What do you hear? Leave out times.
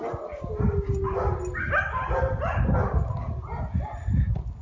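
Dogs whining, yipping and howling in repeated bouts of high, wavering calls that slide in pitch, over a low rumble.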